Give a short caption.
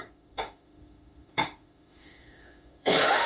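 A few short crunches of chewing a puffed cheese snack.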